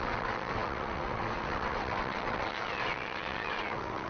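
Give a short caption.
A vehicle cruising at steady speed on a highway, heard from on board: a steady engine hum under constant rushing wind and tyre noise.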